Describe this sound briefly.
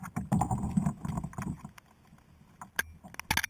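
Handling noise of a fishing rod, reel and gear on a plastic sit-on-top kayak.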